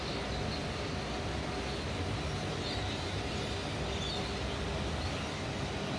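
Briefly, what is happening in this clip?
Steady low city hum of distant traffic.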